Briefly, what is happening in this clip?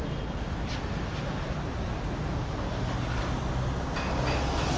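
Steady, loud street traffic: the engines of passing jeepneys, motorcycles and cars.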